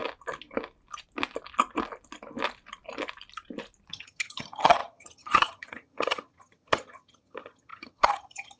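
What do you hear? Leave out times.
Close-miked chewing of raw sea cucumber: rapid crunches and wet clicks as the firm, chewy flesh is bitten down.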